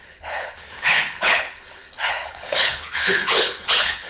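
A man's heavy, rapid breaths, huffed in and out about twice a second with exertion.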